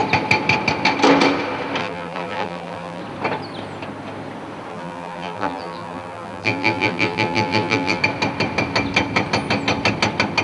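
Excavator-mounted hydraulic breaker hammering a concrete bridge, ringing metallic blows about four a second. It pauses after about two seconds, leaving only a few scattered knocks, and starts hammering again about six and a half seconds in.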